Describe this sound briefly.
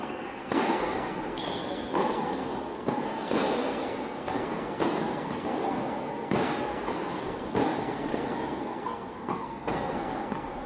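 Tennis ball struck by racket strings and bouncing on an indoor hard court during a baseline rally.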